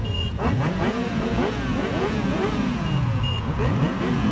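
A vehicle engine revved up and down over and over, its pitch rising and falling in quick repeated swells, like blipping the throttle during spinning or burnout stunts.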